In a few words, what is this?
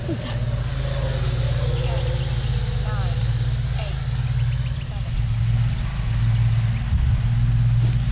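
model jet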